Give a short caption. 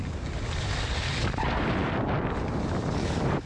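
Wind rushing over the camera microphone on a fast downhill slalom run, mixed with ski edges scraping hard, icy snow.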